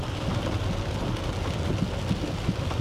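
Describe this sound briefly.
Heavy rain falling steadily on a moving vehicle's roof and windscreen.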